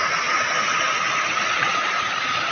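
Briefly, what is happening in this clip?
Small waterfall pouring over rock into a shallow pool: a steady rush of falling water, with a steady high thin tone running through it.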